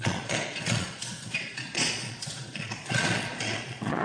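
Screwdriver working at and prying on the parts of an old Kirby vacuum cleaner: about a dozen irregular sharp clicks and knocks, the loudest about halfway through and near the end.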